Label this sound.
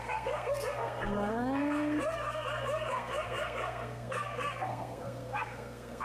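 dog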